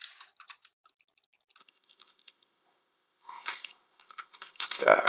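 Computer keyboard typing: faint, scattered key clicks in short runs, with a denser, louder patch near the end.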